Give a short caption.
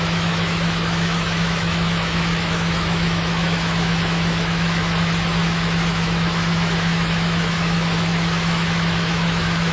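Steady hiss of running or splashing water with a constant low hum underneath, unchanging throughout.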